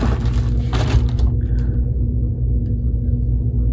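Small plastic baggie crinkling as it is handled for about the first two seconds, then only faint room tone.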